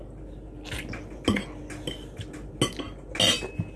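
A metal fork and chopsticks clinking against ceramic plates while eating noodles: a handful of scattered clicks, the loudest about three and a half seconds in, with a brief ring after it.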